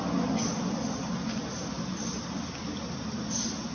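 Outdoor background noise: a steady low rumble with a few short, high-pitched chirps, the loudest near the end.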